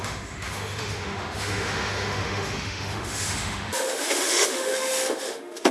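Electric garage door opener running as a sectional overhead door rolls up its tracks: a steady low hum with rattling. The motor stops about three and a half seconds in, leaving a lighter hiss and a sharp click near the end before the sound cuts off.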